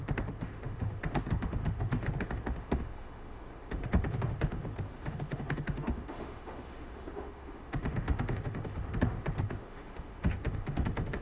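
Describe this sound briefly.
Typing on a computer keyboard: quick runs of key clicks in four bursts with short pauses between, as terminal commands and a password are keyed in.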